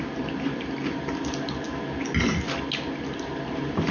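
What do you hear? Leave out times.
Close-up wet chewing of a mouthful of steak pie, with mouth smacks and a few short clicks.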